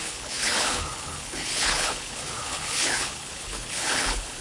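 Scratchy strokes of a marking tool drawn along a metal straight edge over wool blanket fabric, about one stroke a second, with a few soft thumps near the end.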